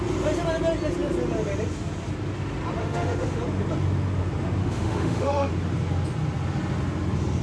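Indistinct voices of people talking, over a steady low motor hum.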